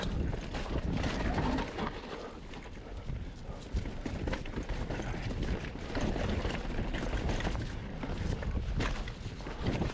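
Mountain bike descending a rough dirt trail: a steady rumble of tyres and frame over the ground, broken by many sharp knocks and rattles as the bike hits bumps, roots and rocks.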